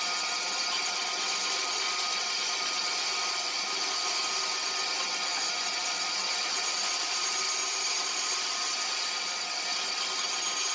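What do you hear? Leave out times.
Band saw running steadily, its blade cutting through a small piece of wood.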